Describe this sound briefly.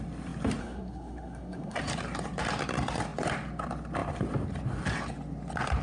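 Small plastic slime tubs being handled and their snap-on plastic lids pressed shut: irregular clicks and knocks.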